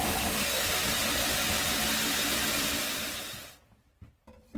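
DeWalt cordless drill spinning a buffing wheel against a steel knife blade. It runs steadily, then winds down and stops about three and a half seconds in, and a few light knocks follow.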